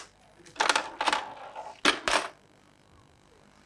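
Coins dropping into a lifeboat charity collection box, clinking and rattling inside it in three short bursts, the middle one the longest.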